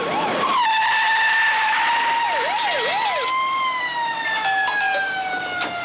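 Police car siren yelping in rapid rising-and-falling sweeps, switching about half a second in to a long held tone that slowly sinks in pitch, with another short run of yelps around two and a half seconds in. A few sharp clicks come near the end.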